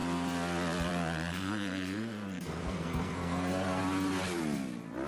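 Motocross dirt bike engine revving under throttle. It holds a high pitch, dips briefly a little over two seconds in, and falls away near the end as the throttle closes.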